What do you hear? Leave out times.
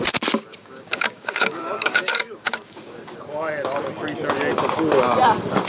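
Several sharp reports from a suppressed bolt-action rifle (a .338 fitted with a Silencer Central Banish 338 suppressor), spread through the stretch, with voices talking in the background.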